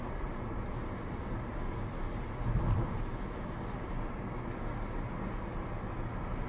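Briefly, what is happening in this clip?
Alfa Romeo 156 being driven, heard from inside the cabin: steady engine and road noise with wind coming in through an open window.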